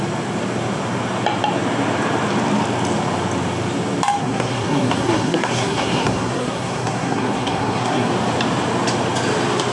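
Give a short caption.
Metal ladle and wire-mesh strainer stirring, scraping and clinking against a stockpot and china bowls while greens are blanched, over a steady hum and hiss.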